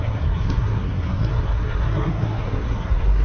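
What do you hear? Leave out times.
Steady low engine and road drone inside a moving semi-truck's cab.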